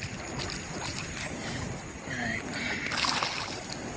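Seawater moving quietly below a pier, with one short splash at the surface about three seconds in, as a hooked shark thrashes.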